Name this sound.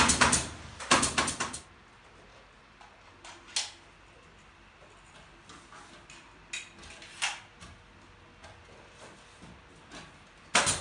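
nail gun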